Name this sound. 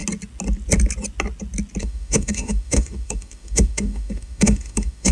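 vape mod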